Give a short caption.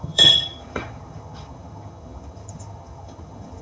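Metal spoon clinking against a glass bowl: about six short, sharp clinks scattered over half a minute, one of them a pair in quick succession.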